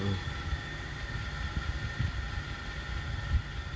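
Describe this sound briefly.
Toyota Kijang LGX's 7K petrol four-cylinder carburettor engine idling cold, with a tek-tek ticking from the engine. The owner puts the ticking down to the oil not yet having risen after a week without running.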